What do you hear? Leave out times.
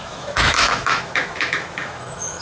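Small clicks and taps from hands handling a thin plastic cup and a needle while piercing its base.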